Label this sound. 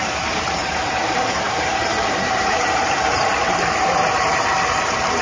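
model train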